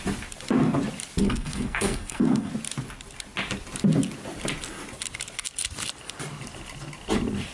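Bifold closet door being pushed open and folded by hand: irregular soft thumps about once a second, with sharp clicks and light rattling from its panels.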